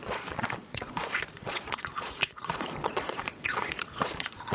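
Close-miked chewing and biting of food: a steady run of small, quick mouth clicks, with one sharper, louder click about two seconds in.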